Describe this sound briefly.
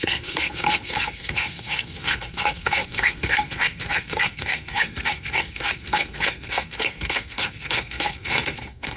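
Metal threads rasping as the Edgun Leshiy 2 regulator and plenum are twisted off the buttstock by hand.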